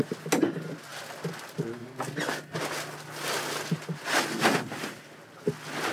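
A person climbing onto a padded exam table and settling onto his side: rustling of the table covering and pillow, with shuffles and a few light knocks.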